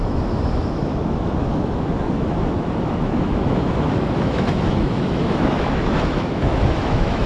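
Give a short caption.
Ocean surf breaking and washing, with heavy wind buffeting the microphone.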